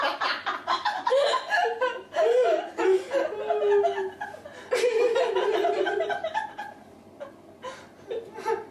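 Two women laughing together in quick bursts of laughter, dropping to quieter, sparser chuckles over the last few seconds.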